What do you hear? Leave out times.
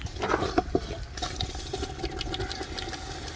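Wooden spoon stirring thick, sticky rice in a metal cooking pot (handi).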